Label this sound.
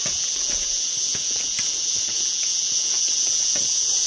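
footsteps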